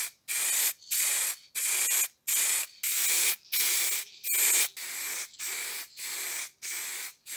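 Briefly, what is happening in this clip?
Spray paint hissing from the nozzle in repeated short bursts as metal parts are coated.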